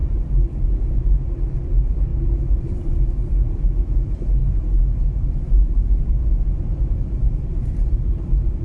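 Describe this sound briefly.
Mazda 3 being driven: a steady low rumble of engine and road noise that holds even throughout.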